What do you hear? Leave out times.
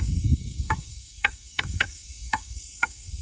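A wooden stick striking the logs of an outdoor log xylophone, about ten irregular knocks, each ringing briefly with a hollow wooden note at a different pitch.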